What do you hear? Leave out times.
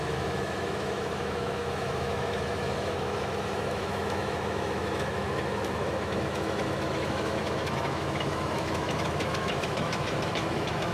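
Caterpillar crawler dozer's diesel engine running steadily as the machine crawls slowly over the top of a sand pile and down the far side.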